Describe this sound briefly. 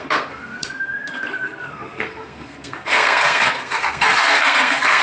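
Metal pot-and-utensil clatter from an aluminium kadhai on a gas stove.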